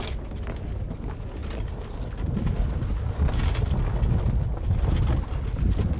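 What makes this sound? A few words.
wind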